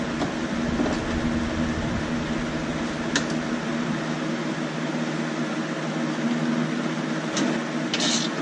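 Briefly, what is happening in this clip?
A steady mechanical hum runs throughout, with a few sharp clicks scattered through it from hand tools working on the suspension subframe bolts.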